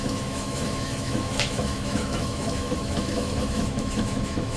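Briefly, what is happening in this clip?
Homemade 3D printer printing.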